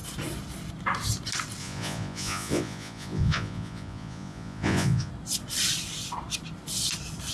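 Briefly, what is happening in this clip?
Square origami paper rustling and crinkling as it is folded by hand, with many short, irregular swishes as fingers slide along and press the creases flat.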